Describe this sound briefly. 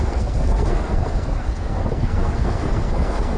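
Wind buffeting the camera microphone during a fast ride on an electric mountain bike, a steady low rumble, with the tyres rolling over a dirt and gravel road.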